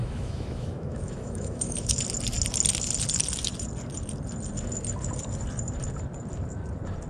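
Footsteps of a person walking a small dog on a paved path, with light metallic jingling from the dog's leash and harness hardware, loudest about one and a half to three and a half seconds in.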